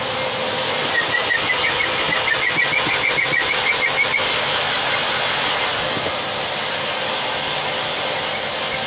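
Hand sanding of car primer with a mesh abrasive sheet on a sanding block, faint overall. About a second in, the sheet starts squeaking: a quick run of short, high squeaks, about six a second and growing louder, which stops a little before the middle, over a soft rasping hiss from the strokes.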